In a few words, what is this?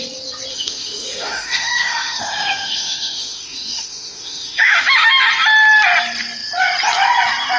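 rooster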